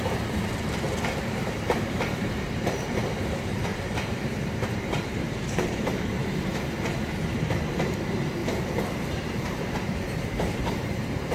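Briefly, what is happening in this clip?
Long-distance passenger train passing.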